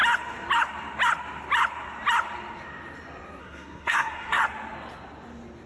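A dog barking sharply in quick succession: six barks at about two a second, then two more after a short pause.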